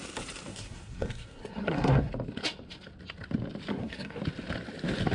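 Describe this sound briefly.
Rummaging through trash bags and packaged snack foods in a dumpster: irregular rustling and handling noise, with scattered knocks and clicks.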